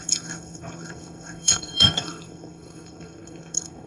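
Metal spoon clinking against a dish twice in quick succession about two seconds in, with a fainter tick before.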